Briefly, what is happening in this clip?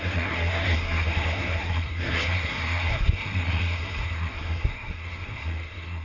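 Dirt bike engine revving up through the gears in several runs and easing off between them, under heavy wind noise on a helmet-mounted microphone.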